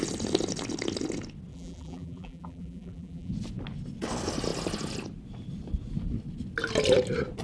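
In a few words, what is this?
slurping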